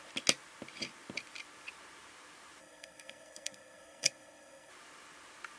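Small hard clicks and clacks of a diecast model car being handled and set down on the plastic decks of an Oxford Diecast car transporter. A quick cluster of sharp clicks comes about half a second in, one louder click a little past the middle, and a few faint ticks near the end.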